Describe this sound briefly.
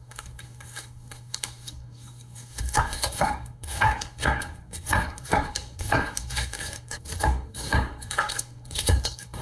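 Kitchen knife chopping bell peppers on a wooden cutting board: a few cuts.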